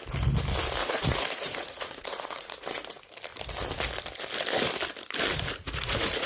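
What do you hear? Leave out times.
Plastic packaging of a diamond painting kit crinkling as it is handled, with a few soft low bumps.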